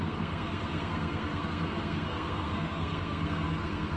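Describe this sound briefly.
Harrison metal lathe running under load as a large twist drill bores into a part spinning in the chuck, a steady machine noise.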